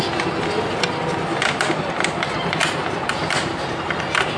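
A screwdriver turning a screw into the plastic housing of a small sewing machine: a string of light, irregular clicks and ticks, about a dozen.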